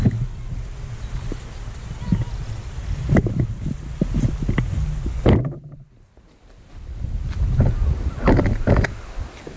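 Wind buffeting the camera's microphone as a low rumble, mixed with knocks and rustles from the camera being handled and moved. The rumble dies away for about a second past the middle.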